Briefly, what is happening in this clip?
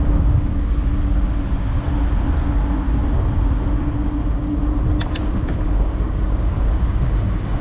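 Wind buffeting the microphone of a camera on a moving bicycle.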